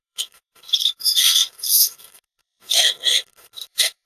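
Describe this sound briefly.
Small pin-vise hand drill with a 2 to 2.5 mm bit twisting through thin plywood: a series of short, faint scratchy rasps.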